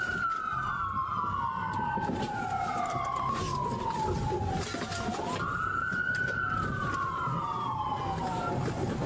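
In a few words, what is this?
siren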